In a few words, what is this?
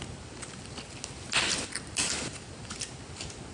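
slime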